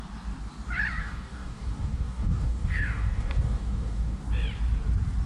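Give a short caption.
Outdoor lakeside ambience: a steady low rumble on the microphone, with a few short bird calls and scattered clicks.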